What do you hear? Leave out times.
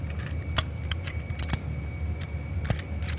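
Light metal clicks and clinks of a dairy filling valve's metal parts and clamp being handled and fitted together by hand: a dozen or so sharp, irregular ticks.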